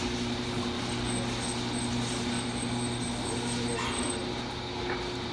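Electric potter's wheel running steadily with a low motor hum while wet clay spins against a sponge; a single sharp click sounds near the end.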